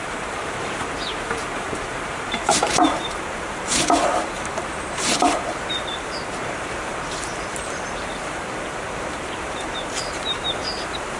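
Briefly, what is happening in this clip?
Kitchen knife slicing a lemon and knocking on a wooden chopping block: a handful of sharp knocks.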